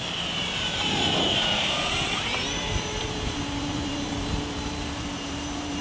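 E-flite Maule M7 RC model plane's electric motor and propeller whining as it flies past. The pitch drops as it goes by about one and a half seconds in, then settles to a steady hum as it flies away.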